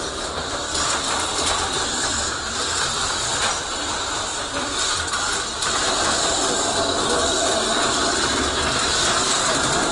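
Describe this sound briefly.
HO-scale slot cars running laps on a plastic track: a continuous whirring, rattling buzz from the small electric motors and gears, rising and falling gently as the cars go round.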